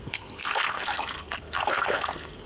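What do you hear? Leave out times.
Fish sizzling as it goes into hot oil in a wok.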